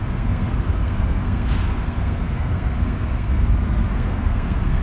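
Steady low outdoor rumble of background noise, with no distinct event in it; the sound cuts out completely for a split second about four and a half seconds in.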